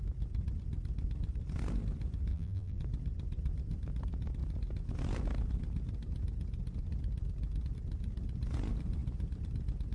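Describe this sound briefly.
Low, steady motorcycle engine rumble.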